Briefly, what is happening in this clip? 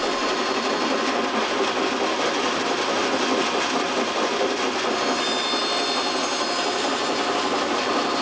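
Vintage cast-iron bandsaw running steadily as its blade cuts through timber.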